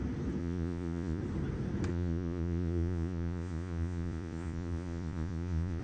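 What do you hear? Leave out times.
Cabin noise of a Boeing 787-9 taxiing: a steady low hum and rumble from the GE GEnx-1B engines at idle and the rolling aircraft.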